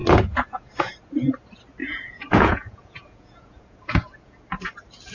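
Ribbon rustling and crinkling in irregular short bursts as a bow is gathered and handled, with scissors working the ribbon and a sharper knock about two seconds in as the scissors are laid on the plastic cutting mat.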